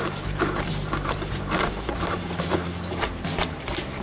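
Scattered light clicks and rustles from a gloved hand handling a plastic wheel-well liner, over a low steady hum.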